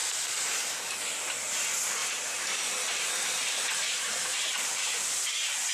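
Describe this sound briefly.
Tkt48 steam tank locomotive moving slowly past at close range, its steam hissing loudly and steadily.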